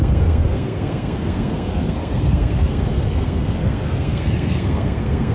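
Wind buffeting the microphone: a low, uneven rumble that swells and dips in gusts.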